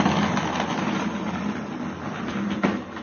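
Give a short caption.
Toy bus pushed along a slatted board.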